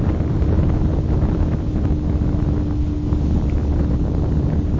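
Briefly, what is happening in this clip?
Motorboat with a Yamaha 40 hp outboard running steadily at planing speed, heard as a steady low rumble under heavy wind rushing over the microphone.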